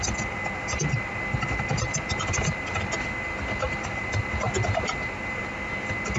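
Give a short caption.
Computer keyboard typing: faint, irregular key clicks as a line of code is entered.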